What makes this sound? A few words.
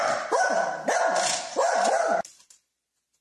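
dog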